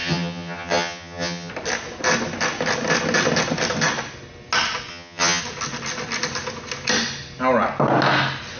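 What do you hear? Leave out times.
Burner mounting bolts on a gas forge being fastened with a wrench: scattered metal clinks and knocks.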